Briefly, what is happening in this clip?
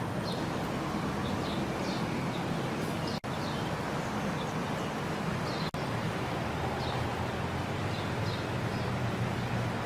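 Outdoor ambience: a steady low background hum with small birds chirping now and then.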